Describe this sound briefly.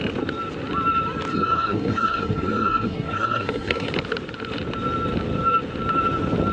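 Steady rumble of a vehicle in motion with wind on the microphone, and a thin, high, rapidly pulsing whine throughout.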